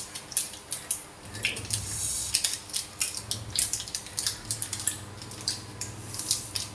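Candy wrapper crinkling as it is peeled off a piece of banana-peanut candy by hand: a rapid, irregular run of small crackles. A low hum sits underneath through the middle of it.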